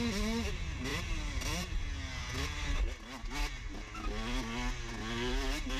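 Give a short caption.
KTM motocross bike's engine running hard around a dirt track, the throttle opened and shut over and over so that its pitch keeps rising and falling.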